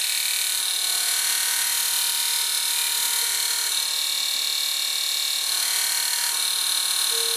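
2x72 belt grinder's variable-frequency-drive motor running steadily with a leather strop belt: an even electric hum and whine made of several steady high tones. A lower tone joins near the end.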